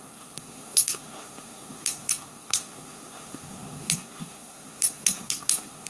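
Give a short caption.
Sharp clicks of a click-dial lip gloss being turned to push the gloss up to the applicator, coming in small irregular groups of one to three with pauses between.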